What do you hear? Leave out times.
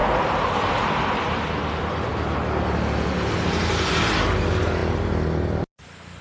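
Motor vehicle engine running steadily with wind and road noise, heard from on board while moving.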